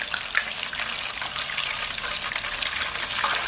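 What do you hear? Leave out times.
Hot oil sizzling and crackling steadily as breaded sticks deep-fry in a steel pot.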